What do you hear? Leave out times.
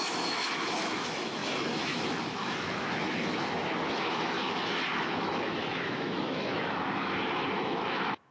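Cessna Citation CJ3 business jet taking off on its twin Williams FJ44 turbofans.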